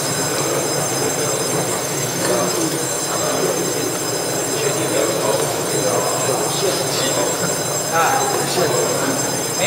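A steady, high-pitched electric bell tone of several pitches at once, held without a break: the legislature's vote-call bell summoning members to the chamber for a vote. A low murmur of voices lies under it.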